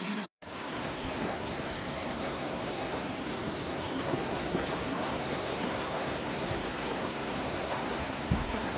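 Heavy rain hissing steadily on a wet street. The sound drops out for an instant about half a second in, then carries on unchanged.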